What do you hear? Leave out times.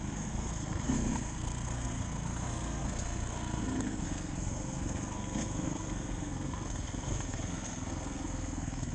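Dirt bike engine running under way on a rough trail, its revs rising and falling, with a few short knocks over the ground.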